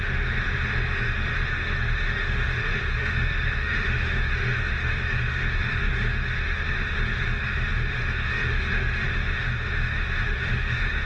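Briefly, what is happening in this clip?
A race car's engine idling steadily, heard from inside the cockpit as a low, even rumble with a steady hiss above it and no revving.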